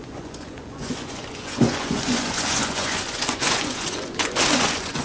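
Clear plastic packaging bags crinkling and rustling as they are handled, starting about a second in and growing louder, with sharp crackles throughout.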